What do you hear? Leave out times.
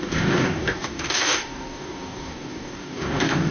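A few metal clanks and rattles from an oven rack and foil-lined broiler pan being handled.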